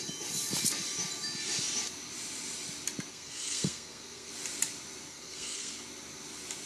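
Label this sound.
laptop speaker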